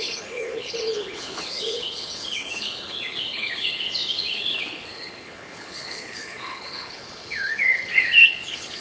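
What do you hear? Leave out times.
Several songbirds singing at once in a forest dawn-chorus mix, with overlapping high, quick warbling phrases.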